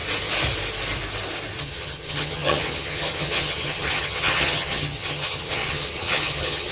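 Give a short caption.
Thin clear plastic bag crinkling and rustling as a hand inside it presses and shapes sticky rice around a chicken filling.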